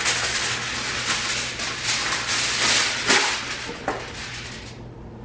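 Aluminium foil crinkling and rustling loudly as a sheet is pulled off the roll and handled on a countertop. The crackling dies away about four and a half seconds in.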